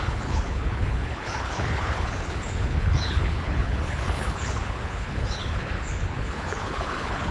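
Outdoor nature ambience: a steady low rumbling noise with short high bird chirps now and then.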